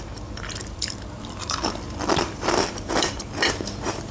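Close-up crunching as a mouthful of dry bread croutons (sukhariki) is bitten and chewed: a run of crisp crunches about twice a second through the middle, the loudest about two and a half seconds in.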